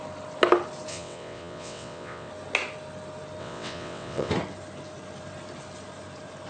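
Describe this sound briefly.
Shrimp in butter sauce sizzling and bubbling in an aluminium frying pan over a gas burner, with a faint steady tone in the background. A few sharp metal clinks of a spoon against the pan cut through it.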